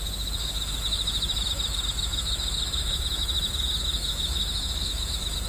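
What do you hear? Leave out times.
Insects, crickets among them, chirring steadily.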